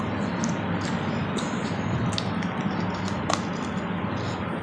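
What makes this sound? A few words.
clay pot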